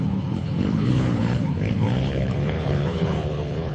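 Motocross dirt bikes running on the track, engine pitch rising and falling, with people talking close by.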